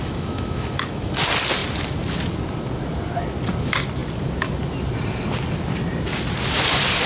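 Leafy shrub branches rustling and twigs snapping as branches are pulled out of a bush: several sharp clicks spread through, with a longer rustle about one and a half seconds in and another near the end.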